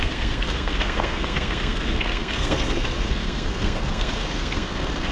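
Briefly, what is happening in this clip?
Bicycle tyres rolling downhill over loose gravel: a steady crunching rush with many small clicks of stones, and wind rumbling on the microphone.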